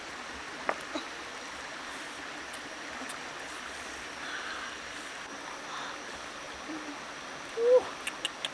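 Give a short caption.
Steady rushing of a rocky stream, with a few brief pitched sliding sounds over it.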